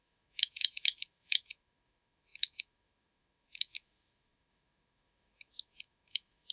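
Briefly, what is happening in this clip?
Computer mouse clicking while a page is scrolled down: short, sharp, light clicks in irregular runs.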